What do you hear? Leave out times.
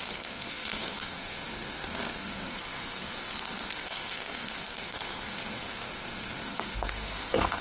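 Plastic cling film crinkling and crackling in irregular bursts as it is peeled back off a plate.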